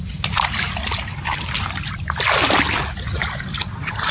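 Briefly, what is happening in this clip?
Shallow muddy water splashing and sloshing in irregular bursts, with a few sharp clicks, as someone wades and gropes through it by hand. A low steady rumble runs underneath.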